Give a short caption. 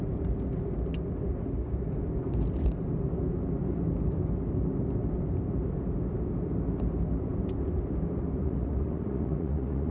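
Car driving at steady road speed, heard from inside the cabin: a continuous low rumble of road and engine noise, with a few short clicks now and then.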